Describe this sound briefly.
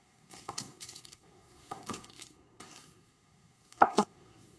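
Knife chopping on a cutting board.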